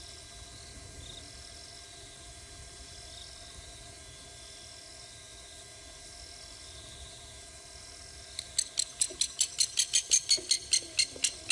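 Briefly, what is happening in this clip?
Night-time bush sounds: steady insect-like trilling and faint repeated chirps.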